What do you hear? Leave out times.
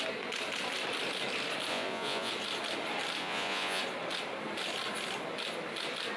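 Camera shutters clicking fast and irregularly from several press cameras, over faint room noise.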